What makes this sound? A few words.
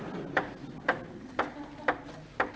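table tennis ball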